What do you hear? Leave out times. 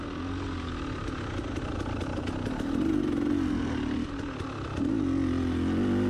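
Dirt bike engine ridden off-road at an enduro, revving up and falling back over and over as the throttle is opened and closed, with its pitch wavering.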